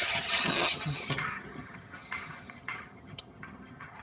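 A man drinking from a plastic bottle: slurping and gulping, with a loud breathy burst about a second in, then only a few faint clicks.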